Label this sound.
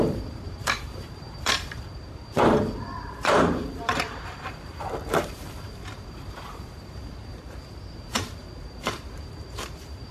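hoe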